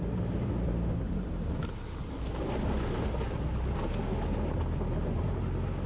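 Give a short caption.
A Sherp amphibious ATV's engine running steadily as its big tyres churn through water and broken river ice, splashing.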